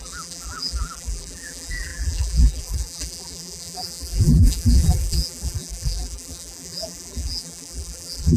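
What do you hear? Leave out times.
Outdoor ambience.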